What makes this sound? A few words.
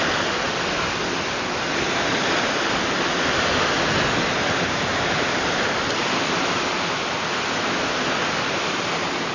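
sea waves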